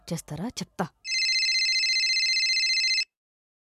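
Telephone ringing: a rapid, trilling ring of several high tones lasting about two seconds, then cut off abruptly.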